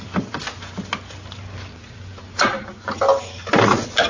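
Hands working a plastic wiring-harness connector clip on a fan control module: scattered small clicks and knocks of plastic, with one sharp click about two and a half seconds in and a short run of knocks about a second later.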